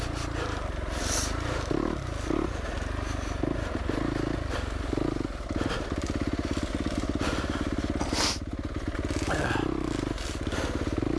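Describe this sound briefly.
Yamaha YZ250F dirt bike's single-cylinder four-stroke engine running at low to middling revs, the revs rising and falling with the throttle, picked up by a microphone inside the rider's helmet. A few sharp knocks come through as the bike rides over the ground.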